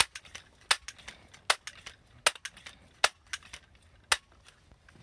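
Gamo M4 TAC multi-pump .177 pellet rifle being pumped for a ten-pump shot: a sharp clack with each stroke of the pump lever, about one every three-quarters of a second, with fainter clicks in between.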